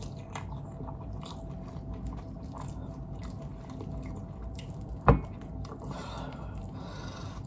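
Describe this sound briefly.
Close-up chewing of fried chicken, with many small wet mouth clicks and smacks.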